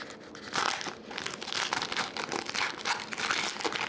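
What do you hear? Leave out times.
Foil wrapper of a Panini Titanium trading card pack crinkling as it is pulled open and the cards are slid out.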